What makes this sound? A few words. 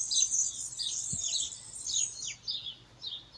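bird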